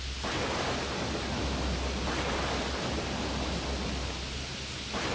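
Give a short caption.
Heavy rain falling with a low rumble of thunder underneath.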